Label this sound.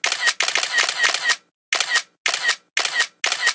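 camera shutter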